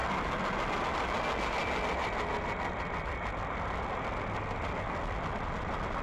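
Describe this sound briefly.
Freight cars of a long mixed freight train (tank cars, covered hoppers, boxcars) rolling past close by: a steady, loud rumble of steel wheels on the rails.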